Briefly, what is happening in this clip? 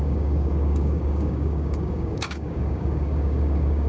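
Steady cabin noise inside an Airbus A320: a loud low drone with rushing air.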